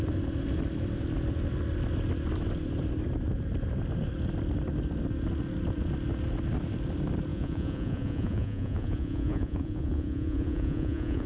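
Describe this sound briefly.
Yamaha Serow 250's air-cooled single-cylinder engine breathing through an FMF PowerCore 4 aftermarket exhaust, pulling steadily while the bike is ridden at road speed.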